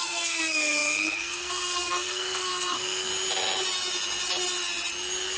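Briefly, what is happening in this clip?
Dremel rotary tool running at high speed with a steady whine, its disc grinding away plastic mounting tabs on the back of an STI winglet. The pitch sags briefly several times as the disc is pressed into the plastic, with a rasping scrape while it cuts.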